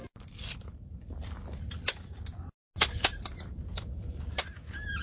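Aluminium telescoping ladder being extended, its sections locking with sharp clicks a second or so apart and a short metallic rattle near the end. Low wind rumble on the microphone underneath.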